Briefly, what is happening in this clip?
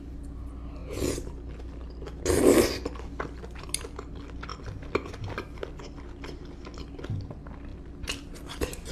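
Close-miked chewing and mouth sounds of someone eating cream-sauced noodles and spicy boneless chicken feet: soft wet clicks and smacks throughout.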